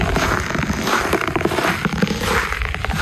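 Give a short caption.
Footsteps crunching in frozen, frosty snow.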